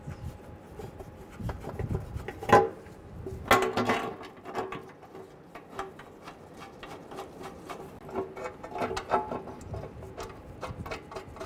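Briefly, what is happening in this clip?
Sheet-metal underbody shield being held up and bolts started by hand: irregular metallic clinks, taps and rattles, a few louder knocks that ring briefly.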